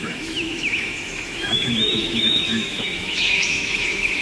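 Many small birds chirping in a dense, continuous chorus of short high chirps and quick glides, busier and louder from about the middle on.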